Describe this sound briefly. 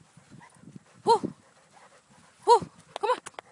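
Husky giving short whining yelps while straining to drag a weighted load, about ten calls in irregular groups, each rising and falling in pitch. A few sharp clicks sound between the calls.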